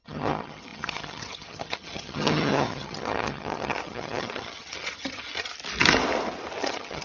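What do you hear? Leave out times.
Gym chalk being crushed and crumbled, crunching and crackling in irregular bursts with a couple of short pauses.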